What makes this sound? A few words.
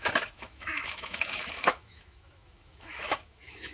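monkey climbing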